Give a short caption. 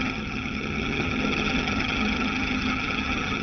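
BMW GS adventure motorcycle's twin-cylinder engine running at a steady pace while riding, heard through a camera mounted on the bike.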